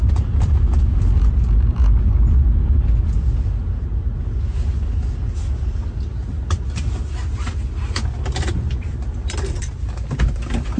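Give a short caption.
Low rumble of a Rolls-Royce Silver Spirit's 6.75-litre V8 and tyre noise, heard from inside the cabin as the car drives slowly.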